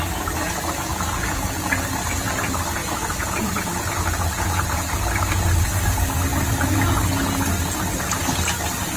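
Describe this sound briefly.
Hot oil sizzling and bubbling around rice-flour adai patties deep-frying in a pan, a steady crackle with a low rumble underneath.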